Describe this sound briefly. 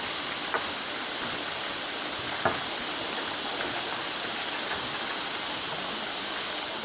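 Steady rush of a stream flowing among rocks in a ravine.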